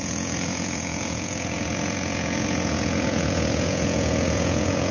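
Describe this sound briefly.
Pneumatic jackleg rock drill hammering into a rock block in a drilling contest.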